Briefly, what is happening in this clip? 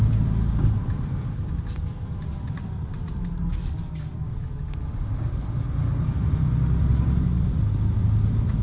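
Solaris Urbino 12 city bus heard from inside while driving: a steady low rumble of engine, drivetrain and road noise, the engine note rising and falling as the bus speeds up and slows.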